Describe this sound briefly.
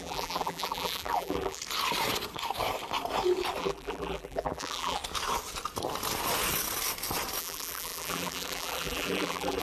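Close-miked biting and chewing of fluffy freezer frost and foam ice, a dense, continuous run of small crisp crunches and crackles.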